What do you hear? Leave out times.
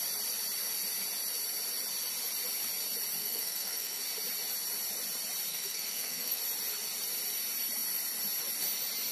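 Tropical forest ambience.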